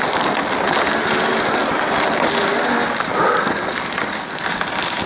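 Steady rushing noise of a bicycle in motion: tyres rolling on the road and wind across the microphone, with a few faint ticks.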